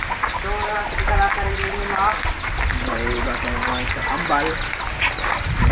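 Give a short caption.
Chickens clucking in short, scattered calls, mixed with indistinct voices.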